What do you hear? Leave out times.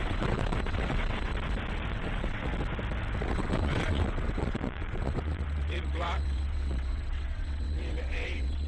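Loud car engine and exhaust heard from inside the cabin, accelerating hard through the gears: the pitch climbs and drops back at each gear change.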